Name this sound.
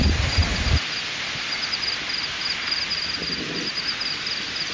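outdoor ambience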